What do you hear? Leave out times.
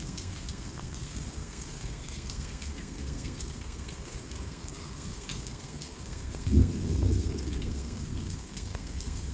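Heavy rain pouring steadily onto a paved parking lot, a dense even hiss.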